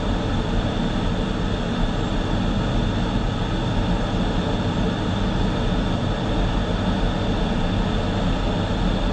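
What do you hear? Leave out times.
Steady cockpit noise of a U-2 Dragon Lady in high-altitude cruise.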